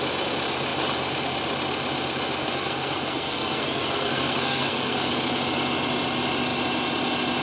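Bandit Industries SG-75 stump grinder's engine running steadily as the tracked machine drives slowly forward; a steady low hum joins about halfway through.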